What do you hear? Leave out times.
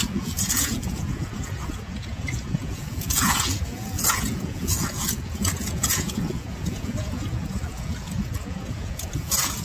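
A short-handled metal clam rake digging into wet, shell-filled mud, its tines scraping and clicking against shells in irregular strokes, over a steady low rumble.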